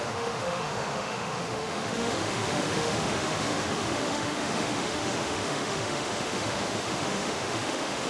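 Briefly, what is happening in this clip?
Alpine torrent and waterfall rushing: a dense, steady noise of falling and tumbling water that shifts a little in tone a few times.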